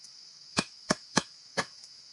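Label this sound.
knocks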